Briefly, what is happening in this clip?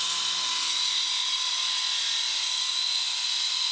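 Black & Decker Matrix 20V cordless compact circular saw running and cutting through a thin plywood board.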